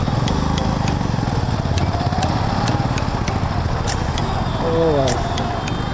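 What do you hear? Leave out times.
Yamaha MT-15 motorcycle's single-cylinder engine running at low speed, a steady low rumble throughout.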